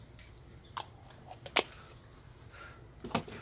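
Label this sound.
spray paint can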